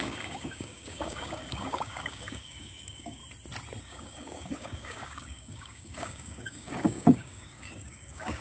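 A small boat being poled through a dense mat of water hyacinth: a wooden pole stirs and splashes the water and rustles the floating plants, in scattered irregular strokes. Two louder knocks come close together about seven seconds in.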